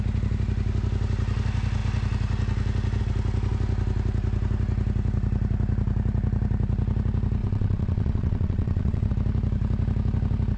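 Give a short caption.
Yamaha Ténéré 700's parallel-twin engine, warm, idling through a Yoshimura RS-12 slip-on muffler run without its spark arrestor or baffle.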